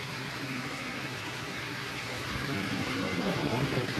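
Motorcycle engine running steadily at low speed, getting somewhat louder and rougher for about a second and a half past halfway.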